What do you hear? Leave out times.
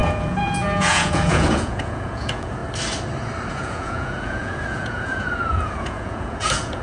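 Steady running noise of a JR E231-1000 series electric commuter train, heard from the cab as its wheels roll over long welded rail that has recently been reground, which makes the rail sound ring out.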